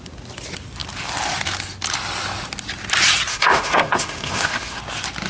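A hardcover picture book in a plastic library jacket being opened and its pages turned by hand: a soft sliding rustle about half a second in, then a few sharp flaps and taps of the cover and pages near the middle.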